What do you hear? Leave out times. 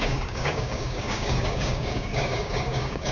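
Steam-hauled train carriage rolling along the track, heard from on board: a steady rumble with wheels clicking and rattling over the rails.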